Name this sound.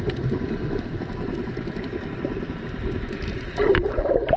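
underwater noise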